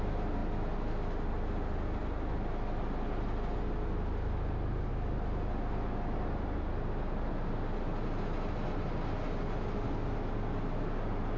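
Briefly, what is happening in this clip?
Small ride-on roller compactor's engine running steadily as the machine drives along, with a heavy low rumble that eases and returns now and then.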